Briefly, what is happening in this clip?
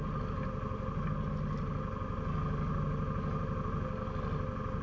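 Quad bike engine idling steadily.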